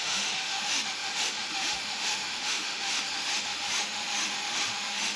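Electric drain-cleaning machine running, its motor whirring steadily with a regular rattle about twice a second as the cable spins in the sink drain line.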